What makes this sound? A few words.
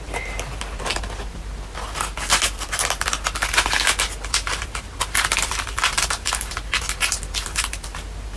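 lettuce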